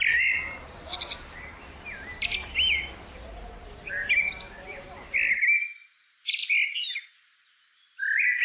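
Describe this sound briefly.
Middle spotted woodpecker calling.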